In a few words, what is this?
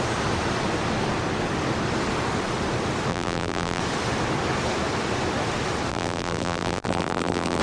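dam outflow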